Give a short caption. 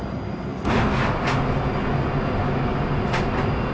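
Steady running noise inside a Linimo HSST maglev car gliding along its guideway, with no wheel-on-rail noise since the car floats off the track.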